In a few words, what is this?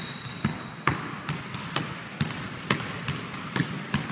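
basketball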